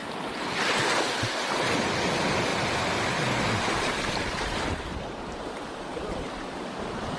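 Sea waves washing against a rocky shore, swelling about half a second in, with wind buffeting the microphone.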